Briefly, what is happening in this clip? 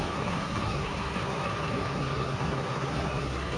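Light airplane's engine and propeller heard from inside the cabin in flight: a loud, steady drone with a low hum, holding an even level throughout.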